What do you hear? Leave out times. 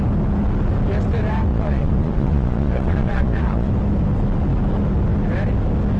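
Loud, steady engine and propeller drone heard inside the cabin of a skydiving jump plane in flight.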